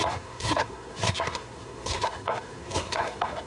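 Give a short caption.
Knife slicing fresh broad bean pods into thin rounds on a wooden cutting board.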